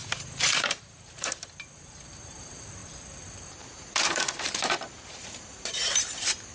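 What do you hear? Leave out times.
A tool chopping wood: sharp, irregular strikes in bursts of a few blows, with short pauses between the bursts.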